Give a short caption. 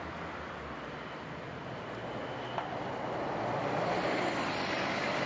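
Road traffic ambience: motor vehicles running and passing.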